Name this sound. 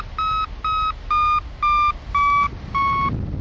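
variometer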